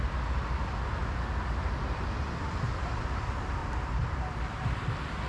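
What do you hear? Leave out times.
Strong wind buffeting the microphone over breaking surf.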